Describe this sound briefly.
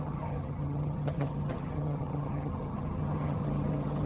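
Ford Mustang GT's 5.0 V8 running under way, heard from inside the cabin.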